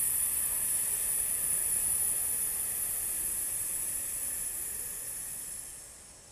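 A woman's long hissing "sssss" exhalation, the lung sound of the Taoist Six Healing Sounds. It holds steady for about six seconds, then fades out near the end.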